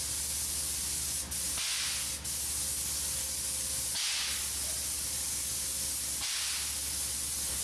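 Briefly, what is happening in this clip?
Spray gun hissing steadily as it sprays a protective coating onto concrete.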